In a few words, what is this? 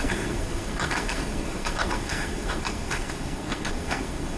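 clock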